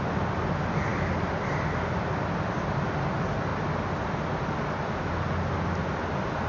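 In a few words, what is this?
background noise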